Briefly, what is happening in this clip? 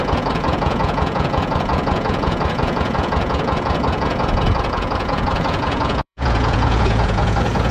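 Sugarcane crushing machine running steadily, its drive engine going with a rapid, even knock.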